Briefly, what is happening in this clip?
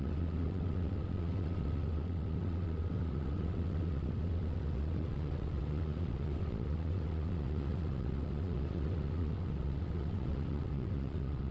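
2019 Harley-Davidson Softail Slim's V-twin engine running steadily at cruising speed, mixed with wind and road rush.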